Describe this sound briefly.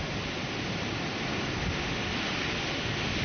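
Sea surf breaking on volcanic rocks and washing toward a pebble shore: a steady rushing, with some wind rumbling on the microphone.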